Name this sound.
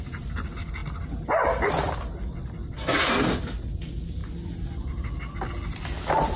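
animal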